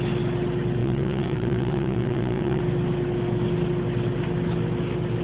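Steady mechanical hum with one constant tone, unchanging throughout.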